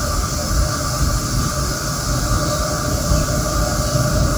Sound effects > Objects / House appliances
WATRPlmb-Samsung Galaxy Smartphone, Distant Toilet Flush Nicholas Judy TDC
A distant toilet flushing.
flush, Phone-recording